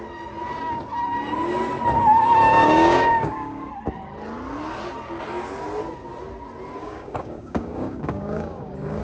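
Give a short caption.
A car spinning donuts.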